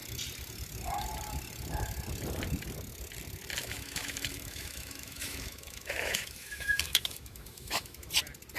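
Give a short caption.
Bicycle riding with a camera mounted on the bike.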